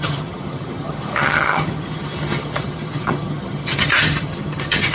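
Kitchen utensils and dishes clinking and knocking together. There is a short clatter about one and a half seconds in, a couple of light clicks, then a run of sharper clinks near the end.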